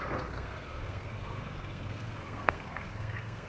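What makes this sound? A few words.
ambience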